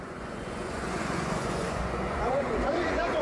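Highway traffic passing close by: vehicle noise builds from about half a second in, with a low engine rumble in the second half.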